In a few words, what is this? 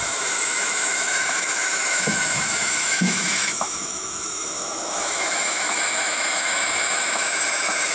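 barn owl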